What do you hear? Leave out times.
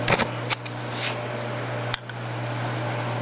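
Steady electrical hum of running aquarium equipment such as sump pumps and lighting, with a low hum and fainter higher tones. About eight sharp clicks and knocks come at irregular intervals over it.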